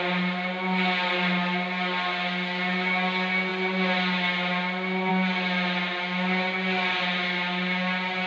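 Electric random orbital sander running with a steady hum. Its round pad rubs across an epoxy-resin-coated door panel, and the hiss of the sanding swells and fades as the sander is pushed back and forth.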